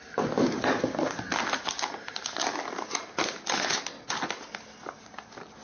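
Packaging being rummaged and handled: cardboard and a plastic cat-treat pouch crinkling and rustling as it is pulled from a parcel box, a dense run of crackles that thins out near the end.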